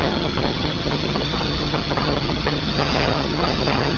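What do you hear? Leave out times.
Airflow rushing over a paraglider pilot's camera microphone in flight, a loud, steady buffeting noise, with a thin, steady high tone held underneath it.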